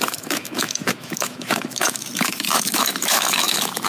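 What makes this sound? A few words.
footsteps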